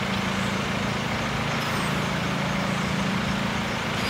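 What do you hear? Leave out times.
MÁV class 460 'Szöcske' diesel shunting locomotive running as it approaches slowly, a steady low engine drone.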